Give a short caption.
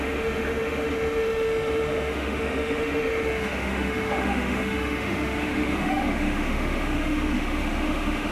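Dynapac single-drum road roller's diesel engine running steadily under load.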